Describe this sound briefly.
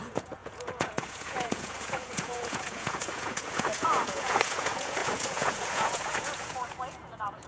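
A horse going through a water jump.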